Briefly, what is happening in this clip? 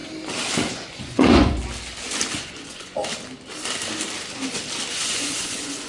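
Cardboard box, paper and plastic packaging handled while a webcam is unpacked: irregular rustling, crinkling and light clattering of cardboard inserts.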